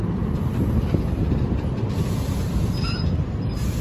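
New Jersey Transit bilevel passenger coaches rolling past close by, with a steady rumble of wheels on the rails.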